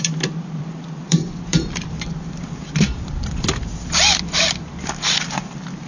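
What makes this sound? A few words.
impact driver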